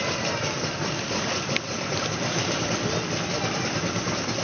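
An engine idling steadily, with one sharp click just under two seconds in.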